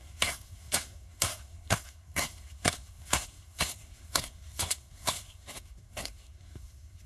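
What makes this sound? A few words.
strikes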